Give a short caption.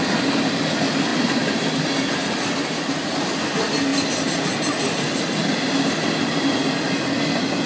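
Freight train cars (hoppers and tank cars) rolling steadily past, steel wheels clattering on the rails in a continuous loud rumble of running gear.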